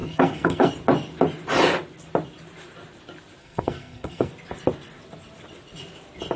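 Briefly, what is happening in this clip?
Fingers patting and pressing warm semolina barfi flat into a plate.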